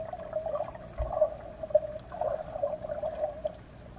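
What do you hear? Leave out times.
Muffled underwater water sounds picked up by a submerged camera.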